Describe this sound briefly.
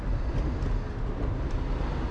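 Steady rumble of wind and road noise from riding along city streets.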